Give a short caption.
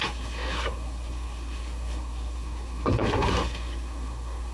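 Plywood boards being handled and fitted into place.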